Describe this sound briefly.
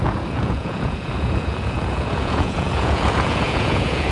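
Wind buffeting the microphone on a moving motorcycle, with the motorcycle's engine running underneath in a steady rumble.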